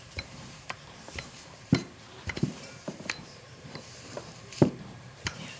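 Rolling pin rolling out dough on a floured, cloth-covered table, with irregular knocks and clinks as the pin and its handles bump and rattle; the loudest knocks come a little over one and a half seconds in and twice near the end.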